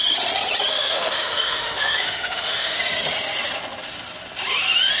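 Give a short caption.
Tyco Jack Nife radio-controlled toy truck's electric motor and gears whining as it drives.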